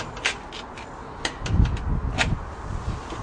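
A handful of sharp clicks and knocks as a plastic humane mouse trap is handled against a wire cage, with a low scuffing rumble about one and a half seconds in.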